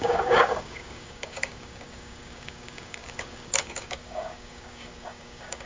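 Light scattered clicks and taps of metal coaxial adapters and cable being handled and fitted together, with a short rustle in the first second.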